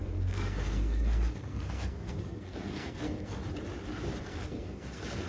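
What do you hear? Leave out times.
Crumpled packing paper rustling and crinkling as a hand digs through a cardboard box.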